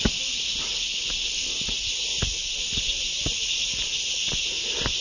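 Footsteps on a dirt trail, about two a second, under a steady high-pitched hiss.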